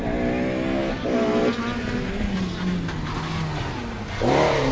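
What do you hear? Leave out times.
Rally car engines revving hard through a tight chicane. One car accelerates away, its pitch climbing and dropping back with each of several upshifts as it fades.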